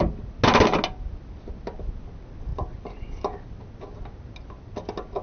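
Ratchet wrench clicking as it works the tight cylinder head bolts of a Briggs & Stratton engine, with a loud metallic rattle about half a second in and scattered ticks after it.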